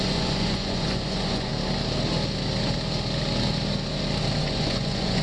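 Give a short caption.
Side-by-side UTV's engine running steadily while driving along a rough dirt trail, heard from the driver's seat of the open cab.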